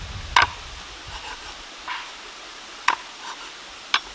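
Knife chopping through raw chicken onto a wooden chopping board: sharp knocks, loud ones about half a second and three seconds in, a lighter one near the end, with faint ticks between.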